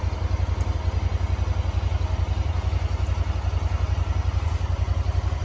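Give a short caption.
An engine running steadily at an even pace.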